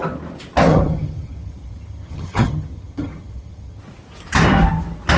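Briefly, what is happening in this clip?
A door being banged and clunked shut several times: about five sharp bangs with softer knocks between them.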